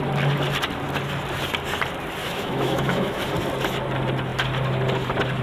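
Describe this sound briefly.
A sheet of 220-grit sandpaper crinkling and crackling as it is folded and creased by hand, over a steady low hum.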